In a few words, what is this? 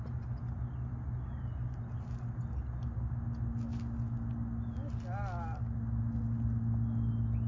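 voices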